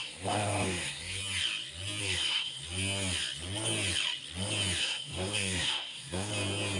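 Small electric drill running under load as a homemade hole saw cuts into a block of wood. The motor's pitch rises and falls about every half second, over a raspy cutting noise.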